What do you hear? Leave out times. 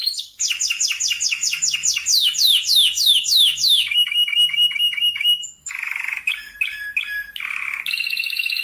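Spanish Timbrado canary singing tight rolls.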